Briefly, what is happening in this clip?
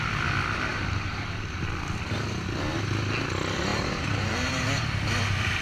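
Motocross bike's engine running hard under racing throttle, its pitch rising and falling as the rider accelerates and shifts.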